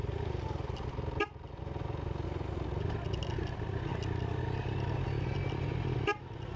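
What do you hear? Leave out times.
Motorcycle engine running steadily while being ridden, heard from the rider's position.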